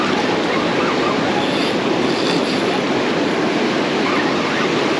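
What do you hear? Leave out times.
Ocean surf breaking and washing up the sand in a steady, continuous rush.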